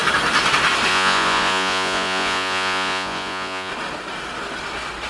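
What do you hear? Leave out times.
Norfolk Southern freight train rolling past, its steel wheels clicking rapidly over the rail.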